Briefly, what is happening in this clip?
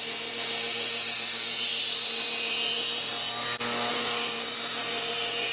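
Belt grinder grinding the bevels into a steel knife blank cut from a saw blade: a steady motor hum under the hiss of the abrasive belt on steel.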